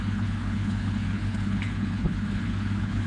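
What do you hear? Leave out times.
Heavy diesel engine of a demolition excavator running steadily, a low drone with a few faint clicks.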